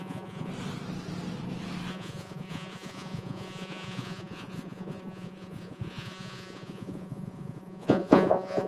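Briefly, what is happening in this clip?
A handheld duster wiping a whiteboard, a steady rubbing in repeated strokes.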